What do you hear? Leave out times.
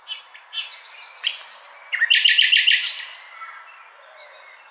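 Nightingale singing.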